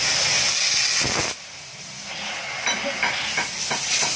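Electric arc welding rod burning against a steel motorcycle muffler, a steady hissing crackle. The arc drops off suddenly about one and a half seconds in, then crackles again with sharp pops.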